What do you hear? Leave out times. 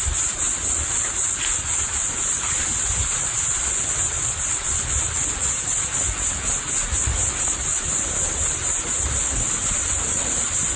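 A steady, high-pitched, fast-pulsing chirr like crickets. Low thuds of footsteps on a dirt trail run underneath.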